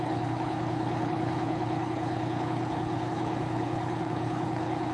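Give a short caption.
An engine running while pushing a bow wave through floodwater, over a rushing wash of water.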